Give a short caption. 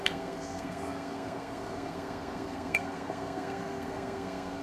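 Steady mechanical hum holding several pitches.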